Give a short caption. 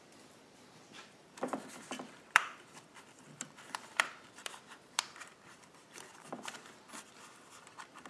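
Nylon zip ties being threaded and pulled around a rubber fuel hose and the wiring harness.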